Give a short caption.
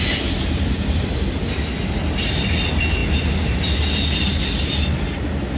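Freight train's autorack cars rolling past on a curve: a steady rumble of steel wheels on rail, with high-pitched wheel squeal from the curve coming and going.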